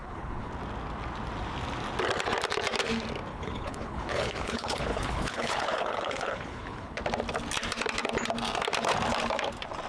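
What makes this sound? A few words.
plastic toy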